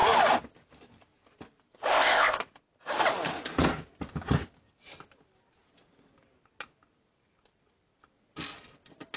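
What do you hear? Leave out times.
Cordless drill-driver run in about nine short bursts, spinning up and down as it works the small screws holding the circuit board of an opened Dremel 3000 rotary tool.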